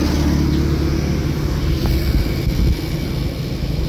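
Steady low hum of a motor vehicle's engine running, with a few short knocks.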